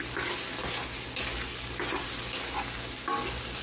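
Egg and potato bhujia frying in a nonstick wok: a steady faint sizzle under irregular clicks and scrapes of a plastic slotted spoon stirring against the pan, the loudest knock about three seconds in.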